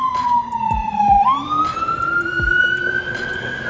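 Emergency vehicle siren wailing. Its tone falls slowly, jumps back up about one and a half seconds in, climbs slowly again, and starts to fall near the end.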